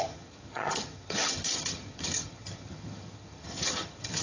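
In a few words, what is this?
spoon in tin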